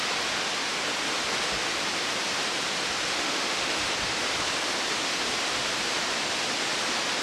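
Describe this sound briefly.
Taughannock Falls, a tall single-drop waterfall, pouring down into its gorge: a steady, even rush of falling water.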